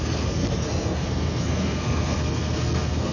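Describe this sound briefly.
Diesel-electric locomotive running under way, heard from its cab: a steady low engine hum over the noise of the wheels on the rails.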